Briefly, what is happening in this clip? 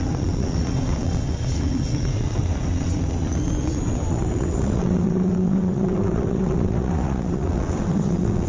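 Electric motor and spinning propeller of a Phoenix S 1600 RC glider under power: a steady high whine over heavy wind rush on the onboard camera's microphone.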